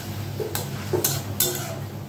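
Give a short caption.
Metal spatula knocking and scraping against a metal kadai as instant noodles are stirred in it.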